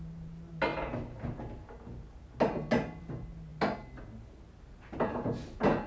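Metal harness bar clanking and knocking against the UTV's roll-cage tubes as it is seated and positioned by hand. About six sharp metallic knocks come at irregular intervals.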